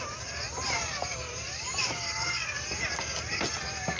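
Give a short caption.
RC crawler's brushless outrunner motor (Roto Star R5500 1600kv on a Castle Sidewinder 4 ESC) whining, its pitch rising and falling with the throttle as the truck crawls over rocks. Sharp knocks of tires and chassis on stones come in between.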